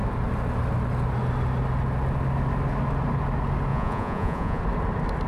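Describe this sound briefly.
Air-cooled flat-six engine of a 1979 Porsche 911 SC Targa heard from inside the cabin while driving, with road noise.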